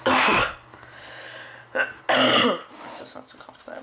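A man coughing twice, about two seconds apart.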